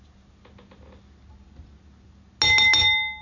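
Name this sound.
clink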